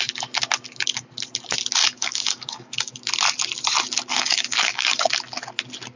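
Foil wrapper of a baseball card pack crinkling and crackling in a rapid, irregular patter as it is peeled open by hand.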